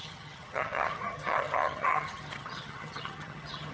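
A small dog barking: a quick run of about five short barks, then it stops.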